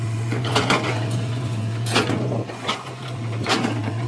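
Komatsu PC200 crawler excavator's diesel engine running steadily under load, with several sharp scrapes and clunks about a second apart as the bucket digs into the soil.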